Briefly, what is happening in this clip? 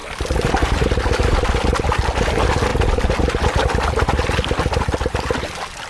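Water spattering in a rapid, dense patter as a male yacare caiman's body vibrations during its courtship display throw droplets up off the water around its back.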